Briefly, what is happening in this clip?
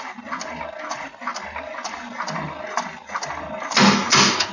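Schopper-type folding endurance tester running.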